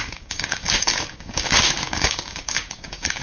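Crinkly plastic packaging being handled and crumpled, in irregular bursts of crackling.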